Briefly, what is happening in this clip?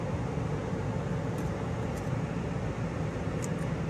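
Steady mechanical fan noise with a low hum.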